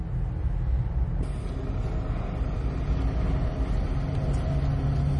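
Car engine and low rumble heard from inside the cabin as the car pulls forward off a car ferry. A steady engine hum grows stronger about three and a half seconds in.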